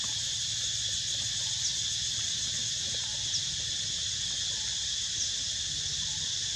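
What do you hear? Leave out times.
Steady outdoor insect chorus: a continuous high buzzing drone with a few faint short chirps over it and a low rumble beneath.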